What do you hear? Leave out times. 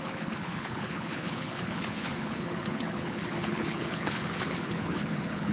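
Ibizan hound digging in soft muddy ground, its paws steadily scraping and scattering earth.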